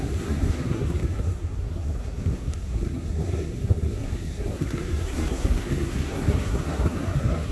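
Wind buffeting the microphone in a steady low rumble, over the wash of small waves breaking on the beach.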